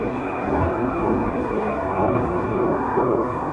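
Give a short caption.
Jet noise from a BAE Hawk T1 of the Red Arrows, its Adour turbofan making a steady rushing roar as it flies a display pass.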